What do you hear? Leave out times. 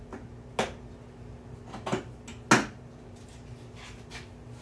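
A few light knocks.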